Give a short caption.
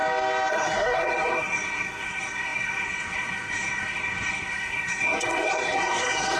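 A Union Pacific diesel freight locomotive sounds its air horn in a series of steady blasts as it approaches.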